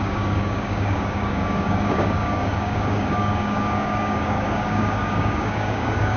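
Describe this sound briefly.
Keihan 2600 series 0-bandai electric train running, with a motor and gear whine that rises slowly in pitch as the train gathers speed over the steady rumble of wheels on rail.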